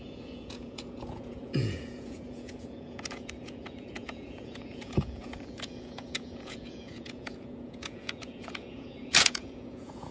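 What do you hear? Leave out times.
Plastic louver slats being fitted back into a dryer vent hood.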